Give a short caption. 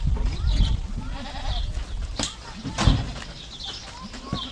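Livestock bleating.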